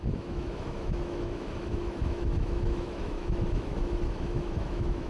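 Wind buffeting the microphone over the low rumble of a FRISC rigid-hull inflatable boat under way. A faint tone pulses on and off about twice a second through most of it.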